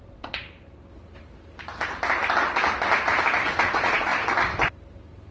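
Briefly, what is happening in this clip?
Snooker balls clicking as the cue ball is struck with a sharp click.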